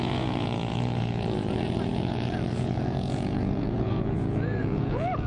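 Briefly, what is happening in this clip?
Small pit bike engines running and revving as the bikes race, their pitch rising and falling with the throttle.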